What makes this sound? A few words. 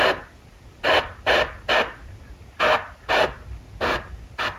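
airbrush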